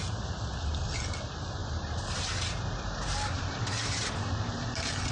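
Hand trowel scraping and spreading wet cement render across a masonry wall in short, irregular strokes, over a steady low rumble.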